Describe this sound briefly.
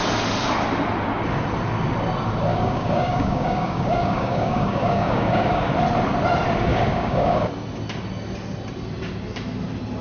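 Pneumatic tool on an air line in a hangar: a loud hiss of air.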